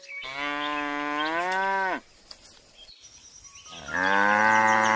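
Cow mooing twice, two long calls each dropping in pitch as it ends, the second louder.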